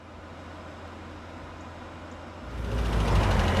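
Hindustan Ambassador car engine running, growing clearly louder about three seconds in.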